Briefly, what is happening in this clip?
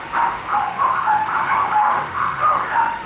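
Many small dogs barking and yapping together almost without pause, a dense overlapping chorus that dips briefly a few times.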